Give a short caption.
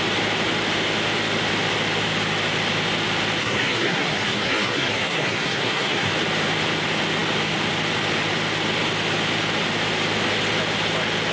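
Steady drone of a Cessna 172's piston engine and propeller heard inside the cabin in flight, a constant low hum under a loud rush of air noise.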